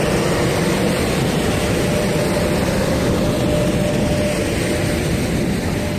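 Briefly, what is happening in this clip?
ЭП1М electric locomotives, coupled together and running light without a train, passing close by.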